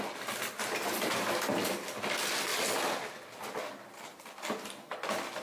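Small items from a dinosaur painting set (paint pots, toy dinosaur figures, brushes) clattering and knocking as they are taken out of the box, with packaging rustling about halfway through.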